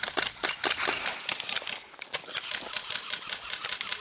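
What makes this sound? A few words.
airsoft gun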